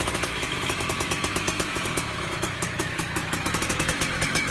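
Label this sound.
motorcycle exhaust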